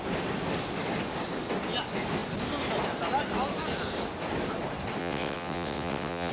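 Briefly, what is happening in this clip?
Steady low rumble of vehicle noise.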